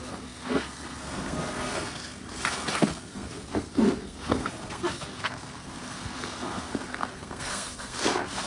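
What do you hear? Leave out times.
Detergent-soaked sponge squeezed and squished by hand, giving irregular wet, soapy squelches of varying loudness.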